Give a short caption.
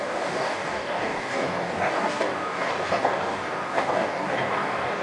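Demolition of a reinforced-concrete building by an excavator: concrete and rubble crunching and clattering steadily.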